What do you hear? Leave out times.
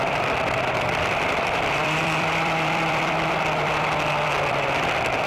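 Vintage racing go-kart two-stroke engines at full throttle.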